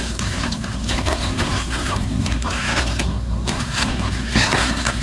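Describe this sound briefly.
Close-up chewing and mouth noises of a person eating a leftover Subway sandwich: irregular wet smacking and squishing with occasional crunches, over a faint steady low hum.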